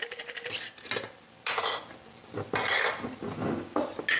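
Hard-boiled eggs rattling rapidly against the inside of a water-filled glass mason jar as it is shaken to crack their shells; the rattle stops a little under a second in. Several clinks, knocks and scrapes of glass and metal follow as the jar is set down and its lid taken off.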